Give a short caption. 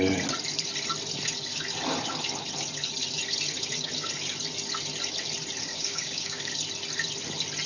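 Aquarium water trickling and dripping steadily, over a faint steady hum.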